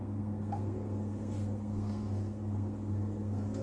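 Steady low hum of the biosafety cabinet's blower, with one faint click about three quarters of a second in.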